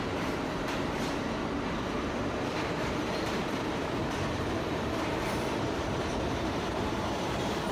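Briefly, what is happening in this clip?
An R160B subway train with Siemens AC propulsion pulling into a station, loud with the rumble of wheels on rails.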